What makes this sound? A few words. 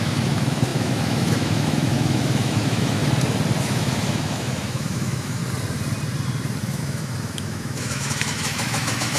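vehicle engine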